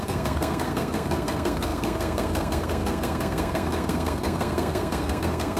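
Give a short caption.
Portable computerized embroidery machine, its casing opened up, stitching a design: a steady, fast, even rhythm of needle strokes.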